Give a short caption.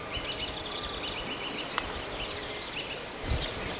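Common starling nestlings calling from a nest box: a steady run of short, high, raspy begging calls.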